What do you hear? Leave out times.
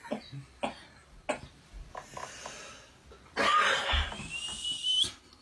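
A toddler's excited squeals and gasping breaths.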